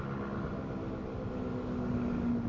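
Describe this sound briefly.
ACA P-15 Penetrator outdoor warning siren winding down: its tone slowly falls in pitch and swells and fades as the rotating horn sweeps past.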